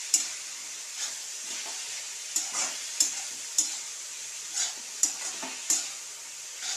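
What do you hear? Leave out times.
Metal spatula stirring fenugreek greens and peas in a metal kadhai, with irregular scrapes and clacks against the pan over a steady sizzle.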